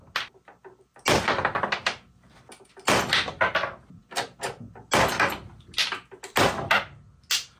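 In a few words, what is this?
wooden blocks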